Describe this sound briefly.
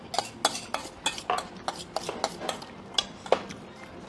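Metal spoon and chopsticks clinking and scraping against stainless steel bowls while mixing and eating bibim noodles: a string of irregular light clinks.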